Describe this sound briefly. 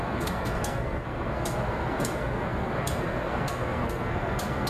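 Amtrak GP15D and GP38-3 diesel locomotives running as they move slowly through the rail yard: a steady low engine rumble.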